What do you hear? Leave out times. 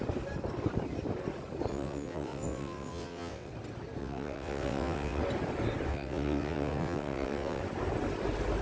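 Steady low rumbling noise of a vehicle running, with wind buffeting the microphone.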